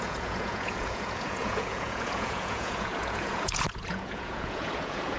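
Steady wash of river water over sandy shallows, with one short, sharp splash about three and a half seconds in as a released bass kicks free of the hand.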